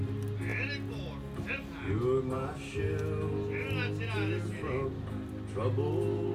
London, Wentworth Street market, CD seller